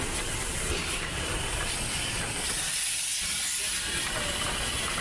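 ČSD class 310 'Kafemlejnek' steam tank locomotive hissing steam over a low rumble from very close by, the hiss growing stronger about halfway through.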